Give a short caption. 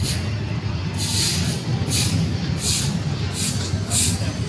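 Outdoor night ambience of a parking lot: a steady low rumble of distant traffic.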